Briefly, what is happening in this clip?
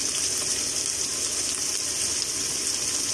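Ground pork sizzling steadily in a nonstick frying pan, with a few faint clicks now and then.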